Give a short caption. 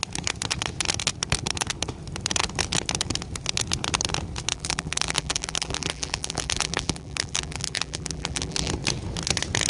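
Teepee campfire of sticks burning, crackling and snapping with dense, irregular pops over a steady low rumble.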